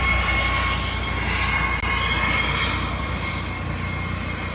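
Air ambulance helicopter flying low overhead: a rapid rotor beat under the steady whine of its turbine engines, slowly getting quieter as it moves away.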